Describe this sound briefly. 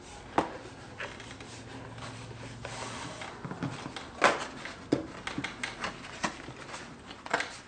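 Leather being rubbed and handled by hand.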